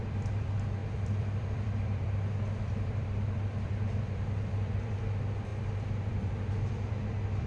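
Steady low machine hum with an even hiss over it, unchanging.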